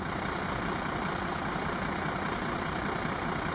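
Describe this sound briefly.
An engine running steadily under a hiss, in several spliced stretches that change in level.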